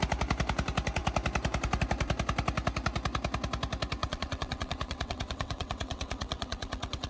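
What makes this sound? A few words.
tractor engine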